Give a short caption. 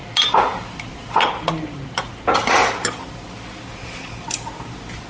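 Metal spoon clinking against a glass measuring cup and honey jar.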